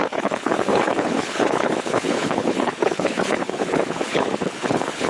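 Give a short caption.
Wind buffeting the microphone over choppy water, with an irregular crackle of gusts and splashing.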